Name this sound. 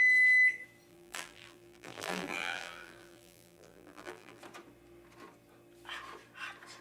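microwave oven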